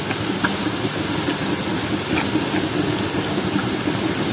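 Onions and gram flour frying in oil in a small pan, a steady sizzle as a metal spoon stirs, with a couple of faint spoon scrapes.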